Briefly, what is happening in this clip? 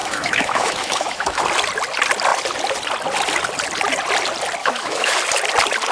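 Water splashing and rushing along the side of a Venture Flex 11 kayak as it moves through the water, close to the microphone: a loud, continuous crackle of small splashes.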